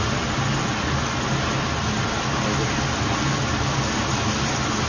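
Two flour-coated whole fish frying in a square pan of hot oil: a steady sizzle, with a low steady rumble underneath.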